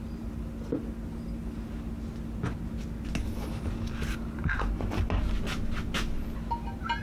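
Steel vice parts handled on a workbench: a few single clicks, then a run of sharp metal knocks and clinks about four to six seconds in, as a jaw plate is set onto the vice's jaw.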